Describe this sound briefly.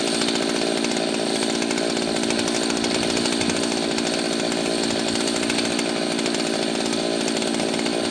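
Two-stroke chainsaw engine running steadily at one constant speed, not revving or cutting.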